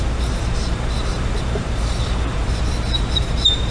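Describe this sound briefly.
Felt-tip marker writing on a whiteboard.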